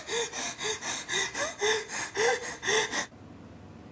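A woman hyperventilating: quick, gasping breaths at about three a second. They stop abruptly about three seconds in, leaving faint room tone.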